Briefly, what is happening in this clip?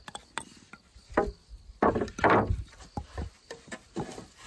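Sharp blows of a tool striking wooden boards: scattered single knocks.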